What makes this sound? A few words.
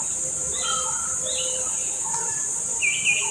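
insects and birds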